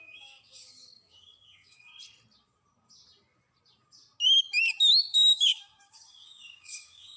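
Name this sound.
magpie-robin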